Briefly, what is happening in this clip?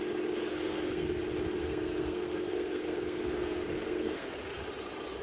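Simulated engine sound from 1/16 scale RC tanks' sound units, a steady humming engine note while the tanks drive.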